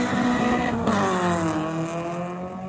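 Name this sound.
race car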